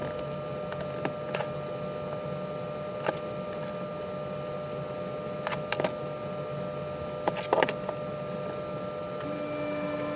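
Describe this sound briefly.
Scattered light clicks and clinks of small metal parts (nuts, washers, cable lugs and solenoid terminals) being handled on a workbench while winch solenoids are reassembled, over a steady hum.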